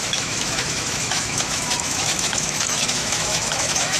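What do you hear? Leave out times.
A team of draft horses drawing a wagon over gravel: a steady crunching with many scattered clicks from hooves and wheels, with people talking in the background.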